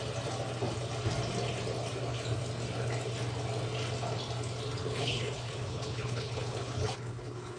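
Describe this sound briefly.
Water running steadily.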